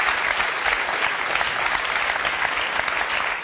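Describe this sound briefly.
Studio audience applauding, a dense steady clapping from a full hall.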